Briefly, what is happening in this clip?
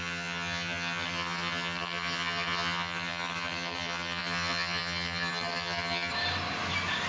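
Claas Ares 816 tractor's diesel engine running steadily under load while the Claas Variant 180 RotoCut round baler it tows rattles and clatters as it picks up and bales straw.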